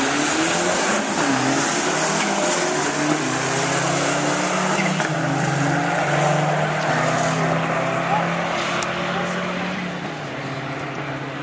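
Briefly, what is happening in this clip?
Two turbocharged Dodge cars launching off the drag-strip start line and accelerating hard down the quarter mile. The engine pitch climbs and drops at each gear change.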